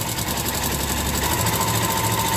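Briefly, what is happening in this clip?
Electric domestic sewing machine fitted with a walking foot, stitching through several layers of fabric and wadding.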